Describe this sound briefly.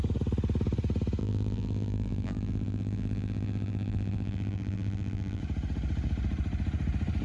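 Honda Rebel 250's single-cylinder engine running steadily through an Over Racing aftermarket exhaust.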